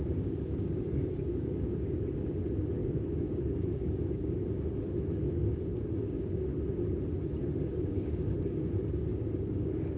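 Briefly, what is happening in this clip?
Steady, even rumble of airliner cabin noise in flight: engine and airflow noise heard inside the cabin.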